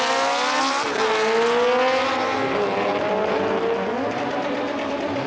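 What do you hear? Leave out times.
Two drag cars' engines running and revving on the starting line, the revs climbing in rising sweeps.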